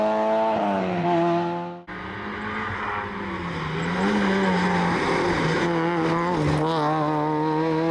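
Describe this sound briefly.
Citroen Saxo hillclimb car's four-cylinder engine at high revs under hard acceleration, its pitch climbing slowly.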